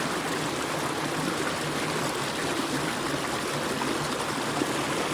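River water flowing steadily, an even, continuous rush of noise, with a faint low hum underneath.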